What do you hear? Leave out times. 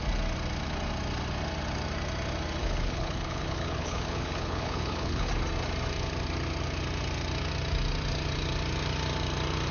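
Small engine of a Resch walk-behind chain trencher running steadily while its digging chain cuts a trench through soil.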